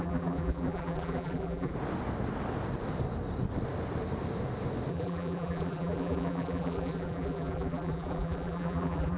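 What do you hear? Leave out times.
Steady, loud wind buffeting the microphone of a rider travelling down a high-speed zip wire at close to 100 mph. A faint high whine comes and goes.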